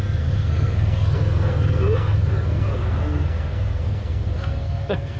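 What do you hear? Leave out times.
A motorcycle going by on the road.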